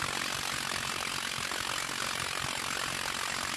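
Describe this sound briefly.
Needle scaler hammering paint off a cast iron clock dial, a dense steady rattle.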